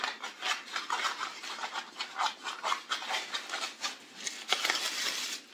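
Packaging rustling and scraping as items are rummaged out of a box, in quick irregular strokes that drop away briefly near the end.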